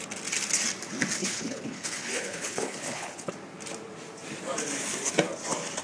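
Plastic and bubble-wrap packing crinkling and rustling as hands dig through it, with many small sharp clicks.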